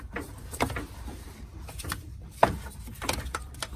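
A rubber serpentine belt being handled and worked around the engine's pulleys by hand, giving soft rubbing and several light knocks. The sharpest knock comes about two and a half seconds in.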